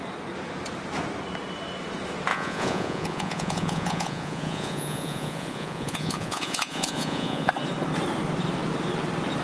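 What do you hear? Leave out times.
A steel tumbler and metal spoon clink and tap against a large flat griddle as beaten egg is poured and spread.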